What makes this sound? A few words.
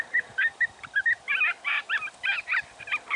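predator call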